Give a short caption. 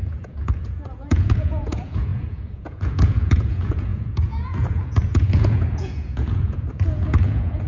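Basketballs being passed, bounced and caught on a hardwood gym floor: an irregular run of sharp smacks and bounces, with voices in the background.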